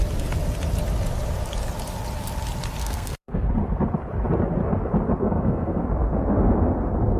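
Rain hissing, with sharp crackles through it, cuts off abruptly about three and a half seconds in. After a split-second gap a low, muffled rumble like thunder follows.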